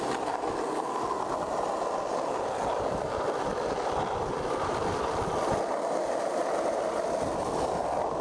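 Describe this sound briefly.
Skateboard wheels rolling steadily over an asphalt road, one continuous, unbroken roll.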